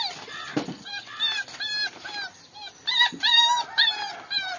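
A dog yelping: a rapid series of short, high-pitched yips, several a second, fainter at first and louder from about three seconds in.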